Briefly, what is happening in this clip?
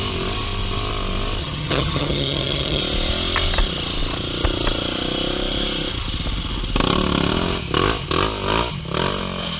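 Orange KTM enduro dirt bike's engine revving up and down hard as it climbs a rutted dirt trail, the pitch rising and falling with each throttle blip, with clatter from the bike over rough ground.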